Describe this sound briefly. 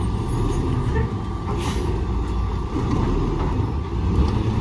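Natural-gas Mack LE garbage truck's engine running as the truck pulls slowly closer, growing gradually louder.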